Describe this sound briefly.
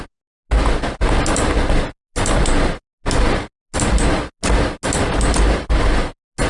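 Irregular clicking of a computer keyboard and mouse, in short separate bursts that start and stop abruptly, with a low hum under each burst.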